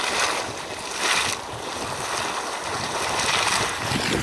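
Small geyser spouting and splashing, water spurting in uneven surges over a steady hiss.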